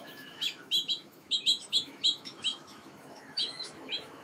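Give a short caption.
Small songbirds chirping.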